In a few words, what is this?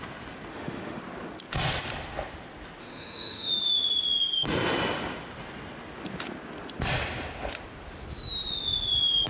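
fireworks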